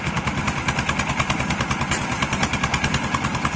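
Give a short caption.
Engine of a building-site concrete mixer and bucket hoist running steadily, with a fast, even beat.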